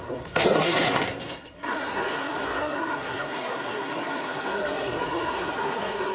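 A loud crash of wood as a wooden chair frame is thrown out, then a steady electric motor whine with a few fixed tones as a hoist lowers a steel-framed platform down the shaft.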